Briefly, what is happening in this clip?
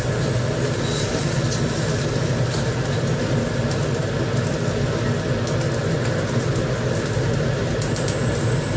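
Steady low roar of a portable gas stove's burner flame under the fish grill.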